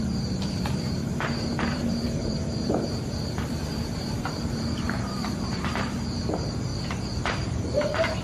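Crickets trilling steadily in one high, even tone, with a few faint clicks scattered through.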